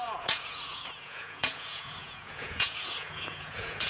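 Toy lightsaber blades striking each other in a duel: four sharp clashes, a little over a second apart.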